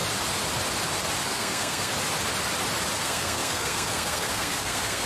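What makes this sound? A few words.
wind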